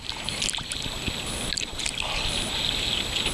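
Small sea waves lapping and splashing against a camera held at the water's surface: a steady fizzing hiss of water, with sharp splashes, the loudest right at the start and smaller ones about a second and two seconds in.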